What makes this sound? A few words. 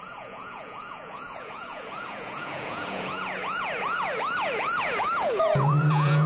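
fire truck siren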